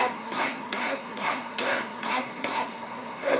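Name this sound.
file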